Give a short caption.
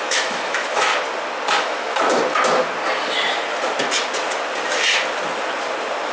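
The steel mounting bar of a Harbor Freight 61179 mini tire changer clunking and scraping against the wheel rim and centre post as it is levered around to force the tire bead onto the rim. It makes a run of short, irregular knocks and scrapes.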